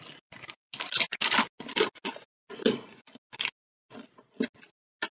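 Crunching of a hard iced biscuit (Ice Gem) being chewed, mixed with crinkling of its plastic packet. There is a run of irregular crackles that is busiest about a half to two seconds in, then only scattered single crunches.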